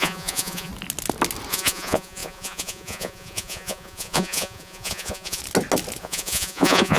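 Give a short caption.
Irregular sharp clicks and knocks with some crinkling and rustling, from things being handled by hand.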